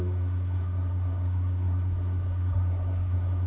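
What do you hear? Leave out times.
Steady low electrical hum with a row of faint, higher steady tones above it, and no speech.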